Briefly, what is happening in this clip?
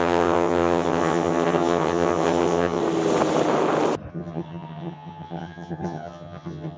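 Speedboat running fast on its 30 hp outboard motor: a steady engine hum under the rush of water and wind on the microphone.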